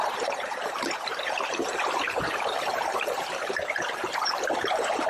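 Small fell stream babbling and trickling steadily, with a single light click about half a second in.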